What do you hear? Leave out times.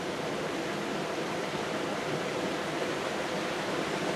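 Steady outdoor rushing noise, wind on the microphone or running water, that jumps in level several times.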